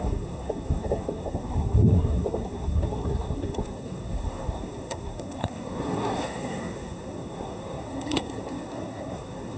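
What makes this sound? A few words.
wind noise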